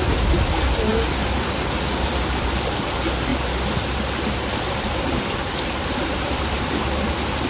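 Steady background hiss with a low rumble that fades out about halfway through, and a small knock just after the start.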